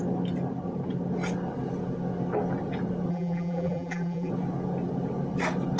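A person drinking water from a plastic bottle: faint swallowing and small clicks over a steady low hum, with a louder crackling noise about five and a half seconds in.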